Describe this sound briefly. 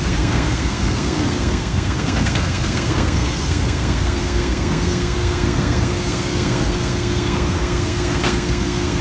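Roller conveyor line and surrounding factory machinery running with a steady hum, with occasional sharp clicks and knocks.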